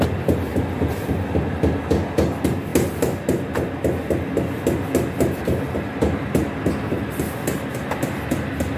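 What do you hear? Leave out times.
Bakery machinery running with a fast, regular knocking over a low hum.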